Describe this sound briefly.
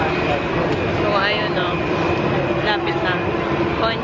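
Crowd chatter: many people talking at once in a queue, over a steady mechanical hum with a thin high whine that runs unbroken throughout.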